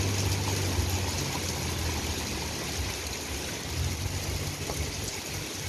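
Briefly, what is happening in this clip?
Hail mixed with rain falling steadily on grass, paving and parked cars.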